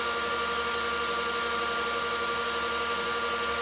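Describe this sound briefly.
Wood lathe running at a steady speed: an even mechanical hum with a few held tones and no change in pitch or level.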